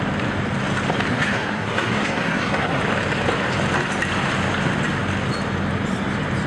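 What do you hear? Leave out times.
High-reach demolition excavator's diesel engine running steadily while its attachment breaks into the concrete floors.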